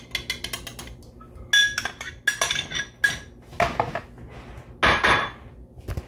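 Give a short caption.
Kitchen bowls and utensils clinking and clattering: a glass bowl and a spoon knocking against a ceramic mixing bowl and a spice jar being handled over it, in irregular clicks with a few short rattles.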